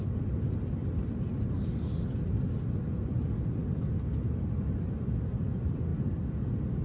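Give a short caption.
Steady cabin noise of an Airbus A380 in cruise: a low rumble of engines and airflow with a faint steady hum.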